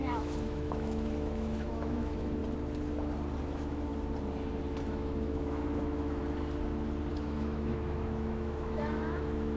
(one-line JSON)
{"title": "Bremen, St. Peters Cathedral, pipe organ practice", "date": "2010-07-22 14:33:00", "latitude": "53.08", "longitude": "8.81", "altitude": "20", "timezone": "Europe/Berlin"}